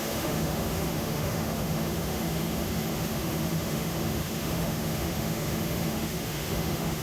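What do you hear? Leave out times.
Steady machinery hum with a few constant low tones over an even rushing noise, unchanging throughout.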